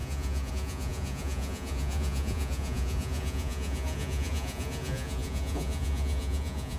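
Heavy diesel engine running steadily under load with a deep, even drone, from a recovery truck pulling a stuck truck with its winch.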